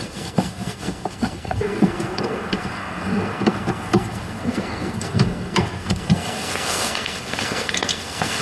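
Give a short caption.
Irregular clicks and knocks of a metal support strip being refitted under a car's glovebox opening, with hands and a tool working at its fasteners against the plastic dashboard trim.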